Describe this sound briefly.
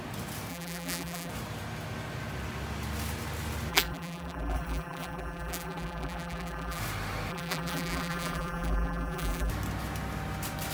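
Steady hum of commercial kitchen extraction and equipment.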